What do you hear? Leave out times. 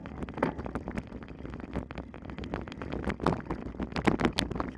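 Wind rushing over the microphone, with constant rattling, clicks and knocks from a mountain bike riding over rough ground.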